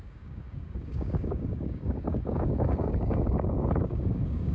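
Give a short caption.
Wind buffeting the microphone in gusts.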